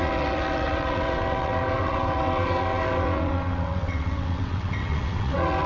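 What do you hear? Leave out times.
Norfolk Southern diesel locomotive's multi-chime air horn sounding the grade-crossing signal of two long blasts, one short and a final long one, over the rumble of the approaching freight train, which grows louder as the lead locomotive comes near.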